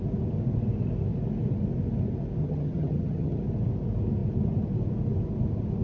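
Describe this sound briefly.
Steady low rumble of a car driving, road and engine noise running on without change.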